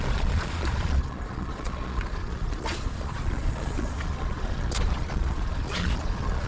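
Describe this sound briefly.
Wind buffeting the microphone over water lapping against a small boat's hull, a steady rumbling noise.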